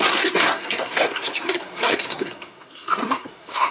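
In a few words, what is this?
snack bag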